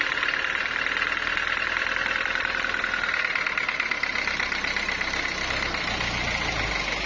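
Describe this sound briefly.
Portable band sawmill running steadily, its engine and band saw making a continuous mechanical drone.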